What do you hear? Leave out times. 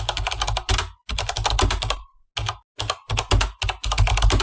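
Computer keyboard typing.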